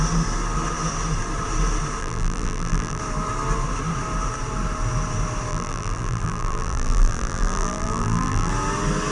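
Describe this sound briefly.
Snowmobile engine running under way.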